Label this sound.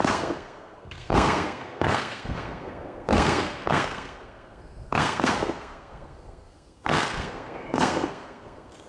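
gunshot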